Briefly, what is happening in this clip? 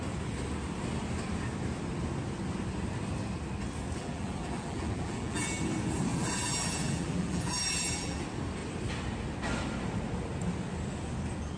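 BNSF mixed freight train's tank cars rolling past with a steady low rumble.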